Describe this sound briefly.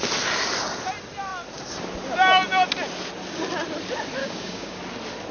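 Wind on a camcorder microphone.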